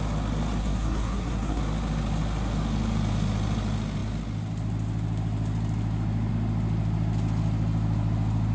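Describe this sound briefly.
Farm tractor engine running steadily under load while its rotary cutter mows tall grass and weeds.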